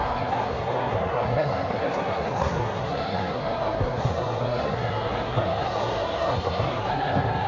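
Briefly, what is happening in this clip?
Echoing sound of a ball game in a large gym: a steady wash of players' voices and chatter.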